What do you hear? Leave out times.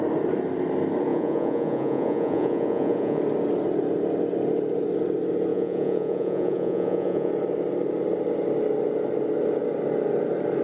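Tamiya 1/16 Centurion RC model tank driving, its sound unit playing a simulated tank-engine sound through the model's speaker, with the whir of the drive motors and gearbox. The engine note holds steady.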